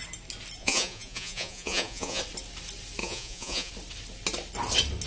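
Steel spoon stirring and scraping ground spices frying in oil in a metal pan: irregular scrapes and clinks of metal on metal, several a second, over a light sizzle.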